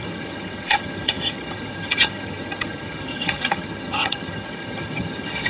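Sharp plastic-and-metal clicks as locking pliers grip a bulb holder on the display unit's plastic housing and twist it a quarter turn counterclockwise, the loudest click about half a second in, then a soft rustle of handling as the bulb and holder are pulled out.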